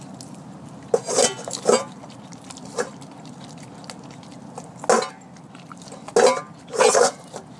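A vizsla chewing and crunching a raw chicken thigh held out by hand: irregular wet bites and crunches with a few clinks, the loudest coming in the second half.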